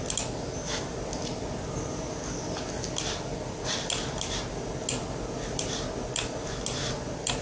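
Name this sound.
clicks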